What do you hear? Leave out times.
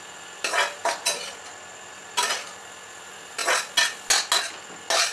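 Cut boiled vegetables being served into a plastic bowl.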